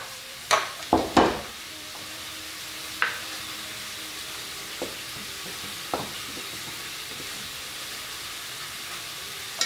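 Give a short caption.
Wooden spoon knocking and scraping against an enamelled cast-iron pot while rice is spooned out onto a platter.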